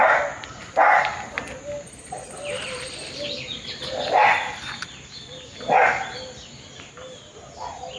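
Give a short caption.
A dog barking repeatedly: single barks and short runs of barks.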